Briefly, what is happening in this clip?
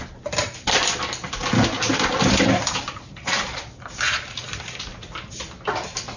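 Plastic bag crinkling and rustling as it is cut open with scissors and handled.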